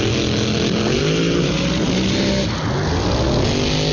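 Twin-turbo Corvette drag car at full throttle, launching and accelerating hard, heard from a camera on its body with heavy wind noise. The engine note climbs in pitch, with a brief dip about two and a half seconds in.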